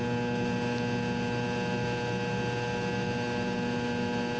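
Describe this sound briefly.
Rear-mounted Pratt & Whitney JT8D turbofans of a McDonnell Douglas MD-88 running at climb power, heard inside the cabin next to the engine.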